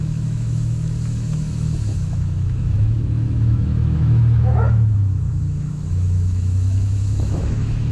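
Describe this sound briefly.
Steady low wind buffeting on the microphone mixed with tyre noise from a mountain bike rolling on asphalt.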